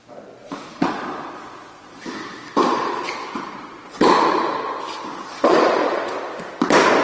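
Tennis balls struck by rackets and bouncing on an indoor court: about six sharp pops, each trailing a long echo in the large hall, the loudest about four and six and a half seconds in.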